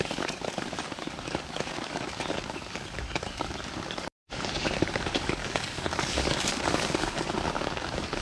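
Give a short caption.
Steady rain pattering on a camping tarp overhead, a dense hiss full of fine drop ticks.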